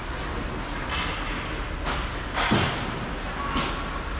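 Ice hockey play close to the goal: a few sharp knocks and thuds of sticks and puck, the loudest about two and a half seconds in, over a steady rumble of rink noise.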